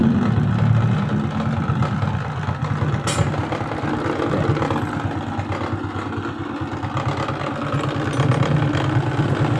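Suzuki Shogun 125's single-cylinder four-stroke engine idling, its revs falling back at the start, with one sharp click about two and a half seconds in. It is running with the battery disconnected, the condition in which it runs rough; the mechanic puts this down to too little current reaching the CDI from a weak charging system.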